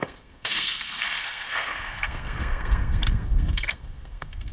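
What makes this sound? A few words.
rifle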